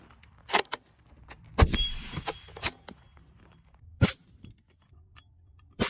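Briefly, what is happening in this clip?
Bolt-action Steyr-Mannlicher SSG 69 PII rifle in .308 Winchester firing about six shots, each sharp report trailing off in an echo. Between the shots come shorter, sharper metallic clinks with a high-pitched ping.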